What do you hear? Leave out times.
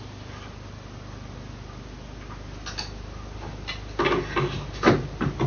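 Sparse light clicks and wooden taps of Steinway model B grand piano keys being lifted off and set back onto the keyframe while they are shimmed with paper punchings for key leveling.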